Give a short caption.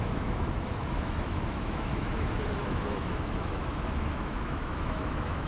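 Road traffic: a steady low rumble of passing cars.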